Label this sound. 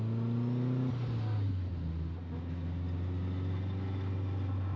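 car engine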